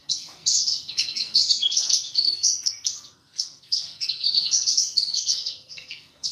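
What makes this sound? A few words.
bush lark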